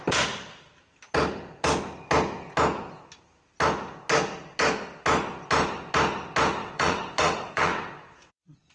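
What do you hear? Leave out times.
Hammer striking the anchor bolts of a metal AC mounting bracket, driving them into a masonry wall.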